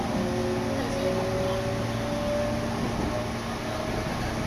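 Meitetsu commuter train running, heard from inside the passenger car: a steady rumble of the ride with a faint motor whine that rises slowly in pitch as the train picks up speed.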